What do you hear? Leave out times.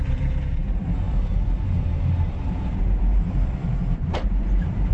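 Yanmar Vio25 mini excavator's diesel engine running steadily at working speed, loud and close. A few sharp cracks and clicks come through the engine noise as it works.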